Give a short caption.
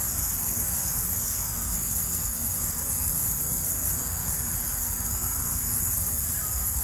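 Crickets chirping in a steady, unbroken high-pitched chorus, over a low rumble.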